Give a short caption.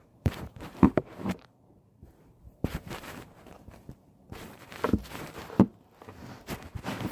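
Handling noise from a phone being moved about close to its own microphone: irregular rustling, scraping and knocks in bursts as the phone, which keeps failing to stay propped up, is repositioned.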